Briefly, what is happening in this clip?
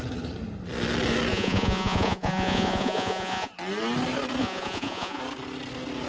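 Engines revving hard during tyre-smoking burnouts, the pitch rising and falling as the throttle is worked.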